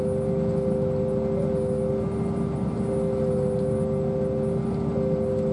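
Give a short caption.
Steady running drone of a farm machine heard from inside its cab, with a constant whine and a slightly higher whine that keeps dropping out and coming back.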